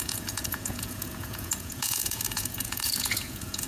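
Butter and pepper paste frying in a stainless steel pot, crackling and spitting unevenly, with the crackle getting louder about two seconds in.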